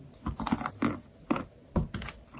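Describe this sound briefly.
Mouth sounds of someone eating a soft, creamy food: wet biting, lip smacks and chewing.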